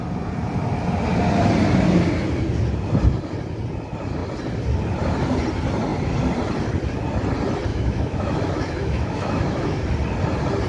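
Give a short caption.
Container freight train passing through the station behind a locomotive.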